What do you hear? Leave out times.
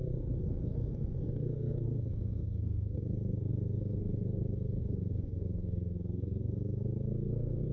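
Kawasaki Ninja 300's parallel-twin engine through a custom aftermarket exhaust, heard from on board while riding. Its pitch dips and climbs again several times as the throttle is eased and reopened.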